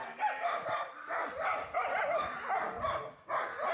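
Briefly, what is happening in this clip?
German Shepherd guard dogs barking rapidly and without pause while attacking a man in a padded bite suit during protection training.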